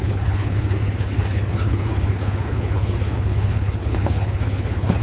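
A vehicle engine idling steadily as a low, even hum, with a few faint clicks from handling gear at the back of the truck.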